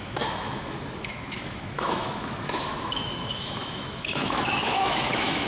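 Tennis ball bounced on a hard court twice before a serve, then a racket striking the serve about four seconds in, over voices in a large hall.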